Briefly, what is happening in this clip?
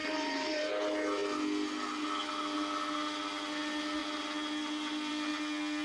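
Small electric blender running steadily as it grinds dry seasoning (nutritional yeast, spices and onion flakes) into a powder.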